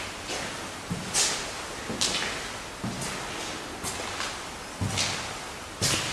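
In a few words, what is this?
footsteps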